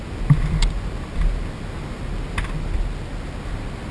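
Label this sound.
footsteps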